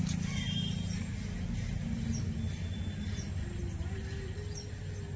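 Steady high-pitched chirring of crickets, with a few short bird chirps, over a low steady rumble.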